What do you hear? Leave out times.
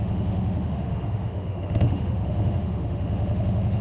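Motorcycle engine running steadily at low revs in slow traffic.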